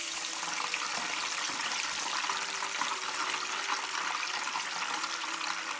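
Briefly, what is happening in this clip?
Panko-breaded chicken cutlets deep-frying in hot oil in a shallow pan.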